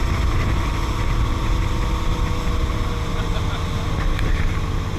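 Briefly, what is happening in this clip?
Motorboat engine running steadily at towing speed, with the rush of the churning wake and wind noise.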